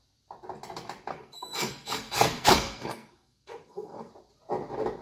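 Handling noises at a metal fluorescent light fixture: scraping, rustling and light knocks in two irregular bursts, one in the first half and one near the end.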